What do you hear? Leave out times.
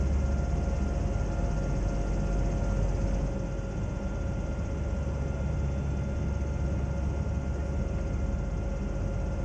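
Zeppelin NT airship's engines and propellers droning steadily, heard from inside the passenger gondola, with a few constant tones over a wide rushing noise.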